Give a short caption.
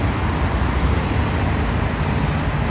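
Steady low rumble of road traffic with general outdoor background noise.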